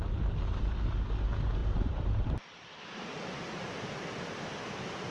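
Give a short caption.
A car rolling along a gravel road, a heavy low rumble with wind noise.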